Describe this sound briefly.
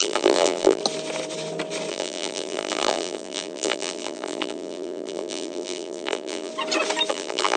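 Clothes being handled and shaken out.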